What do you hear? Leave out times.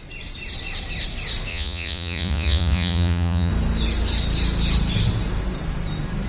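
Birds chirping.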